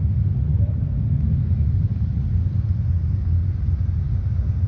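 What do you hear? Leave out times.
Steady deep rumble of surging waves from the sound of the wave media-art screen, played loud in a large echoing hall.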